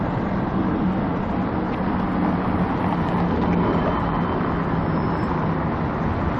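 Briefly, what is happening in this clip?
Steady city road traffic from cars and motor scooters.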